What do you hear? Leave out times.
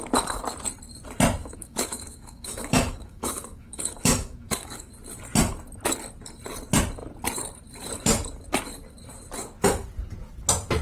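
Jindo dog chewing something hard.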